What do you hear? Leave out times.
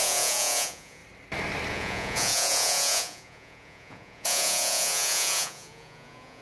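Table saw with a large circular blade running and ripping wooden planks: a steady motor hum.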